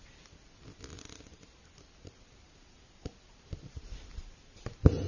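Embroidery needle and stranded thread being drawn through cotton fabric stretched in a hoop: faint rasps of thread pulling through the cloth and small ticks, with a sharp knock and a louder rasp about five seconds in.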